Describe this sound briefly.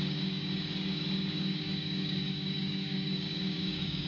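Quadcopter motors and propellers heard from a camera mounted on the drone in flight.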